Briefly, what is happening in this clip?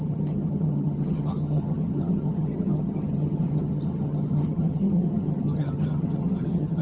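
Alstom Citadis Spirit light-rail train running along the track, heard from inside the car as a steady rumble.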